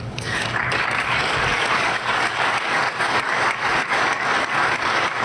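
Audience applauding, a dense patter of many hands clapping that swells in about half a second in and holds steady.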